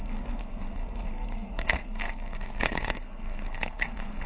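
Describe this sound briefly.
Wind rushing over the microphone on a fast mountain-bike descent, with steady rattling and clicking from the bike over rough ground.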